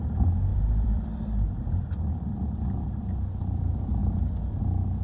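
Camper van engine and road noise heard from inside the cab while driving slowly: a steady low rumble.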